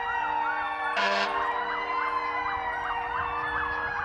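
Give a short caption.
Several emergency-vehicle sirens from fire engines and a police cruiser sounding at once, wails and fast yelps overlapping.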